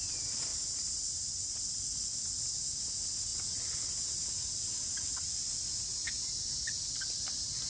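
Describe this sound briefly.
Insect chorus in the forest: a steady, high-pitched shrill drone that holds without a break, with faint scattered clicks and a few short chirps beneath it.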